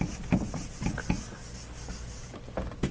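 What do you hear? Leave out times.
Whiteboard eraser being scrubbed back and forth across a whiteboard: a rubbing hiss broken by many quick knocks from the strokes against the board.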